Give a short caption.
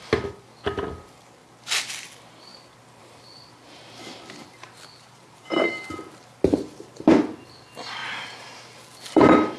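Weight plates being lifted, shifted and set down on a concrete floor and under a bench leg: a string of separate clanks and knocks, some with a short metallic ring.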